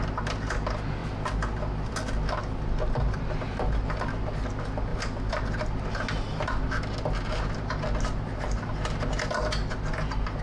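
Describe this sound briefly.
Scattered light clicks and taps of small plastic vacuum-cleaner parts and wires being handled and fitted, with a few sharper knocks, over a steady low hum.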